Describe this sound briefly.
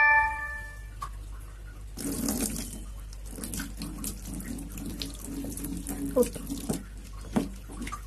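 Spoon stirring and scraping thick rice-flour paste in a stainless steel saucepan, with scattered clinks against the pan.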